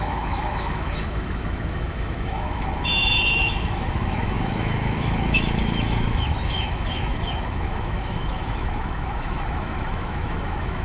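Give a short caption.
Steady low rumble of vehicle engines standing by in the open.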